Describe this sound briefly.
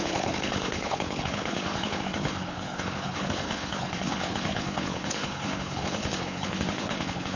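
Husqvarna 550 XP Mark II two-stroke chainsaw idling, revved up and back down in a series of short throttle bursts.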